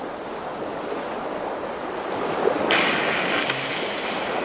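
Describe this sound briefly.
Added nature soundscape that changes at two hard cuts.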